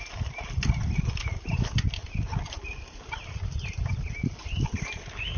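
Bicycle riding along a bumpy dirt road: irregular rattles and knocks from the bike, with wind gusting on the microphone.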